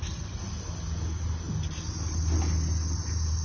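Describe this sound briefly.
Aluminium stovetop pressure cooker on a gas flame hissing softly and steadily as steam builds under its whistle weight, before it whistles, over a low steady hum. A few faint clicks.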